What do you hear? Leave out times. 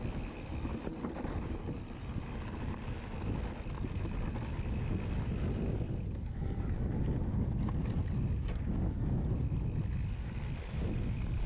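Mountain bike riding a dirt trail: wind buffeting the microphone over the rumble of knobby tyres on dirt and the rattle of the bike.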